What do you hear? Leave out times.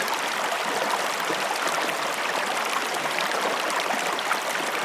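Steady sound of running water, like a flowing stream, even and unbroken with faint small ticks of splashing.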